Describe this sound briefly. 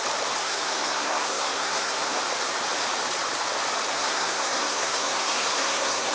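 Stream water running steadily through a narrow rock channel.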